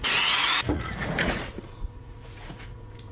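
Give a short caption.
A pickup's rear wheel and tire being taken off by hand in a shop: a run of short, noisy bursts and clunks as the lug nuts are worked loose and the heavy tire is pulled from the hub, over a steady low hum.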